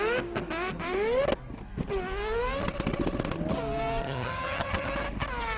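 Turbocharged Mazda 20B three-rotor engine revving hard during a burnout. Its pitch climbs in repeated sweeps, dips briefly about one and a half seconds in, then falls and climbs again near the end.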